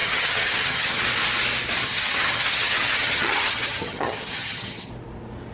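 Aluminium foil crinkling and rustling loudly as a sheet is pulled off the roll and handled on a countertop. The crackling dies away about four and a half seconds in.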